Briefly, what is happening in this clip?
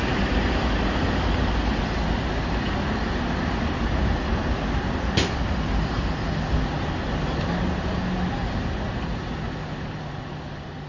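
Steady road and tyre noise of a car cruising on an expressway, with a few short sharp clicks.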